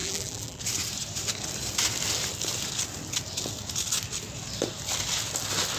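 Damp sand-cement clumps squeezed and crumbled by hand, a gritty crunching with falling grains pattering down. Several sharp crackles cut through it, the loudest about four and a half seconds in.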